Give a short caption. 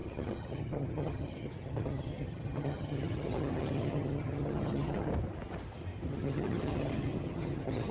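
Double-stack container freight train passing close by: a steady rumble of the well cars, with wheels clicking over the rail joints. The level dips briefly now and then.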